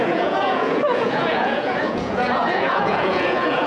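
Crowd of spectators chattering and calling out at once, many overlapping voices echoing in a large indoor hall.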